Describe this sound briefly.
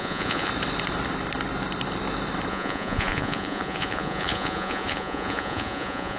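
Classic two-stroke Vespa scooter running on the road in the rain, a steady engine note with wind and wet-road noise and its pitch gliding up and down with the throttle, plus scattered sharp clicks.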